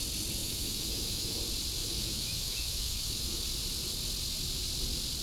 民富路一段, Yangmei Dist. - Next to the pool
Cicada cry, Bird call, train runs through, Traffic sound, Next to the pool
Taoyuan City, Taiwan, August 2017